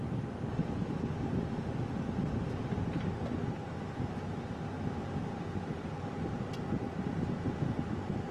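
Steady road and engine noise inside the cabin of a moving vehicle, even in level throughout.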